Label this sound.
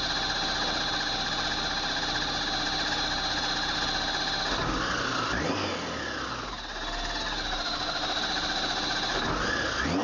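car engine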